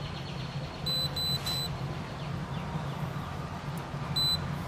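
Three short high beeps in quick succession about a second in, then a single beep near the end, over a steady low hum.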